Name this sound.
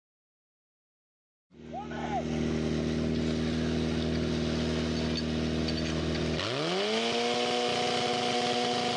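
fire pump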